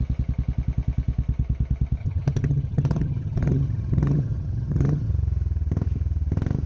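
Royal Enfield Bullet 350's single-cylinder engine running through a Dolphin aftermarket silencer with the catalytic converter still fitted, giving a deep, bassy exhaust note. It pulses fast and evenly at first. From about two and a half seconds in it grows louder and is revved, with sharp cracks roughly twice a second.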